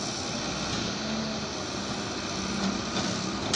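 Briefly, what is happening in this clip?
Wheeled hydraulic excavator's diesel engine running steadily while it digs.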